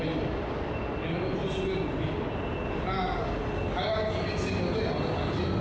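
A man speaking Mandarin into a handheld microphone, his voice carried over a steady, fairly loud background noise.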